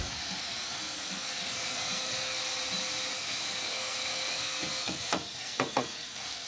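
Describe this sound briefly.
Steady hissing background noise.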